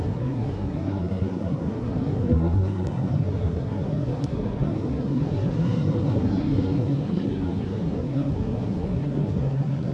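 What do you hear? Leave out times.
Steady road and engine noise of a moving car, heard from inside the cabin: a continuous low rumble with a low engine hum under it.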